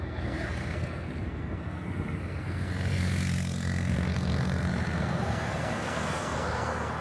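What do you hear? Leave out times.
Vehicle engine running steadily while driving, with road and wind noise.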